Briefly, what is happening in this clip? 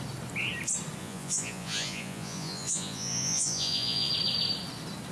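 Birds calling outdoors.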